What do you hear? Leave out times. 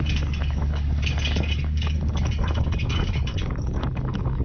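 Kayak trailer under tow, its frame and the loaded gear rattling and clanking over and over, over the steady low rumble of the tow vehicle.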